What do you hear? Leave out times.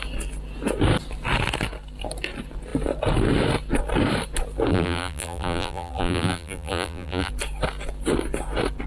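Frost-coated block of purple ice being bitten and chewed: a dense, continuous run of crisp crunches and crackles.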